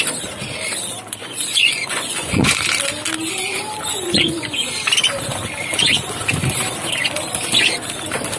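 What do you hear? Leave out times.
Budgerigars feeding at a pile of celery and leafy greens: wings flapping several times, mixed with short high chirps and a steady patter of small clicks and rustles from pecking at the greens.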